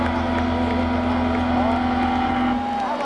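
A steady low amplified drone through the concert PA, cutting off about two and a half seconds in. Whistle-like tones glide up and hold over it near the end.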